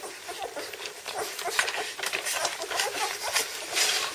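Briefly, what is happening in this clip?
Litter of 16-day-old Czechoslovakian wolfdog puppies nursing: a steady run of wet suckling clicks and smacks, mixed with small high squeaks from the pups.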